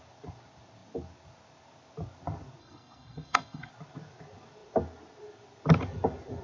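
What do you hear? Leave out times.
A dozen or so irregular, scattered clicks and knocks at a low level.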